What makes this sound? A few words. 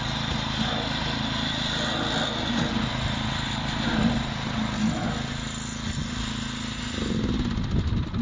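small engine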